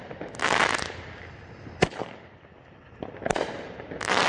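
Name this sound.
fireworks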